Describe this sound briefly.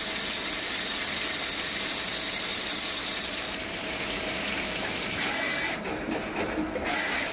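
CNC turning lathe cutting a metal part under flood coolant: a steady machine hum with coolant hiss.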